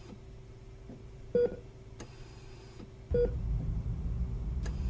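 Hospital bedside heart monitor beeping: short single beeps at an even pace, about one every two seconds, over a faint steady hum that grows a little louder partway through.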